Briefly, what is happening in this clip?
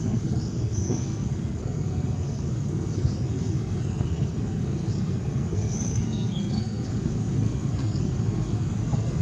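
Outdoor ambience.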